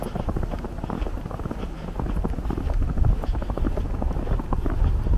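Footsteps crunching in fresh snow, a dense crackle of small clicks, over a low rumble of wind on the microphone.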